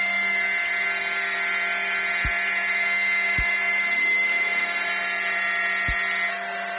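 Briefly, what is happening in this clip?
Sliding table saw running with a steady high whine while a melamine panel is pushed through the blade.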